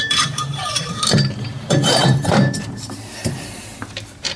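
Harley-Davidson Evolution cylinder being set down onto the crankcase, with a series of metal clinks and knocks as it touches the case and the pushrods. The loudest clatter comes about one and a half to two and a half seconds in.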